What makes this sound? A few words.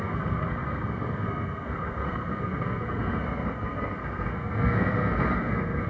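motorcycle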